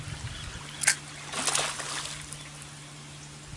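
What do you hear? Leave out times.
Water splashing and sloshing near a boat over a steady low hum.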